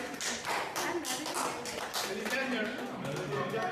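A small group clapping, irregular hand claps for about two seconds that then die away, with voices talking.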